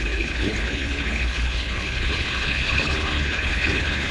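Honda CB650 inline-four motorcycle engine running at low speed in slow traffic, a steady low rumble mixed with surrounding traffic noise.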